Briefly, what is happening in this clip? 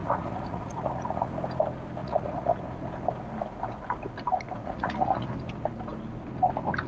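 A truck's engine running at low, steady revs as it crawls along a rough dirt trail, with frequent irregular small clicks, knocks and rattles as it rolls over ruts and gravel.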